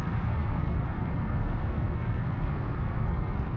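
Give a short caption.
Steady road and tyre rumble with the low hum of a Kia K8's 2.5-litre four-cylinder engine, heard inside the cabin cruising at about 100 km/h in eighth gear.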